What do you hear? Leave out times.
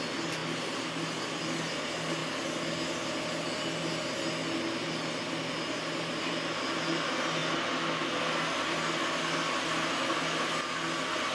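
Steady fan-like mechanical whir with a low hum that pulses evenly throughout.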